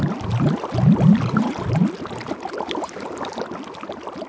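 Water churning and bubbling, with deep rising gurgles in the first two seconds, then fading to a softer fizz.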